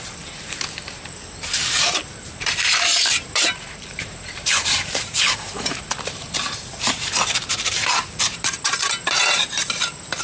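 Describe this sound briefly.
Metal scraping and clinking in repeated irregular strokes, like a hard metal tool scraping against a hard surface, with short pauses between bursts.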